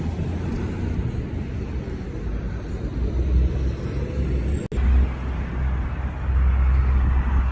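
Wind buffeting the microphone of a phone carried while running, a steady uneven low rumble with a haze of outdoor noise. The sound cuts out for an instant about four and a half seconds in.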